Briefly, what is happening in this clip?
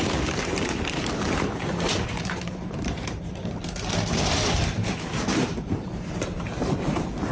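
Clear plastic packaging bag crinkling and rustling in irregular bursts as it is handled and pulled off a backpack.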